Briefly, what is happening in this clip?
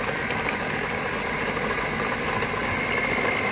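Electric stand mixer running steadily, its twin beaters churning a thick creamy mixture in the bowl.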